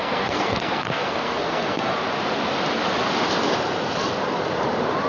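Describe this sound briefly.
Surf breaking and washing over shallow water on a sandy beach, a steady rushing wash.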